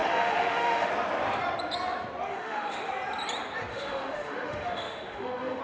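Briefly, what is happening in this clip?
Basketball being dribbled and bouncing on a hardwood gym court amid crowd voices and shouts in the gym.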